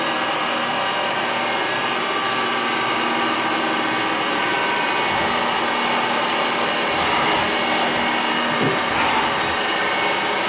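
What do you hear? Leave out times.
2007 Haas SL20 CNC lathe running.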